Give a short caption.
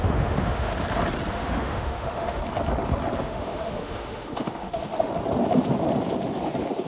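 Snowboard sliding and scraping over groomed, hard-packed snow.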